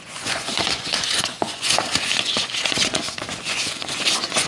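Pages of a small paper LEGO instruction booklet being flipped and handled: a quick run of paper rustles and crinkles.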